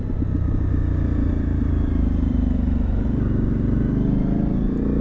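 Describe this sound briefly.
Suzuki V-Strom 1050XT's V-twin engine pulling away and accelerating up through the gears.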